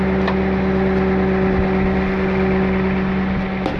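4x4 wrecker truck's engine running steadily at raised speed while the boom winch controls are worked. Near the end there is a sharp click and the pitch drops.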